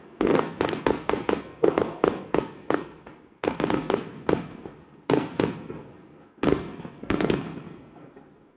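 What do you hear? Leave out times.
Fireworks exploding in rapid succession.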